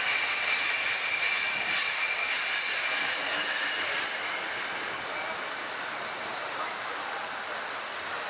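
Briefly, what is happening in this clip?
Passenger train coaches rolling along the platform, steel wheels squealing on the rails with steady high-pitched squeals.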